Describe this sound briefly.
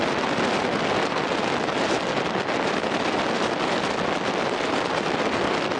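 Steady wind rushing over the microphone on the deck of a ship under way at sea: a dense, even hiss with no distinct events.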